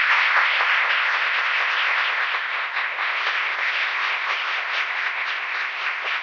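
Audience applauding steadily, heard on an old restored speech recording.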